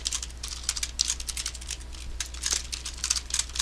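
Computer keyboard typing: a steady run of individual key clicks, several a second.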